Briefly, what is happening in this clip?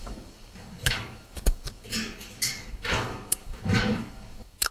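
Irregular sharp clicks and knocks.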